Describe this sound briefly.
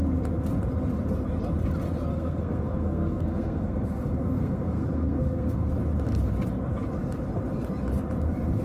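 Interior of a coach bus driving on an unpaved dirt road: a steady low engine and road rumble.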